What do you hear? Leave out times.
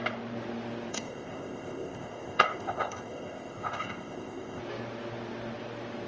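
Small metal carburetor parts, screws and a screwdriver being handled and set down on a sheet-metal worktop: scattered sharp clicks and clinks, about twenty in all.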